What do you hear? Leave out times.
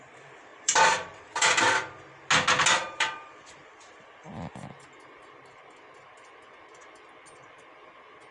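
Metal clinks, knocks and rattles from handling and fitting the steel pedal linkage rod of an industrial sewing machine stand.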